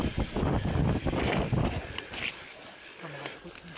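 Wind noise on an action camera's microphone and a mountain bike rolling fast over a wet, rough singletrack, with knocks and rattles from the tyres and frame over bumps. The noise drops away about halfway through.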